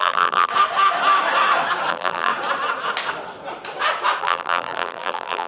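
Audience bursting into laughter after a punchline: a sudden, loud wave of many people laughing that gradually eases off.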